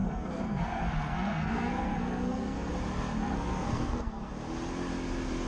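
Drift car's engine revving up and down while its tyres squeal through a slide. The engine note drops briefly about three and a half seconds in, then rises again.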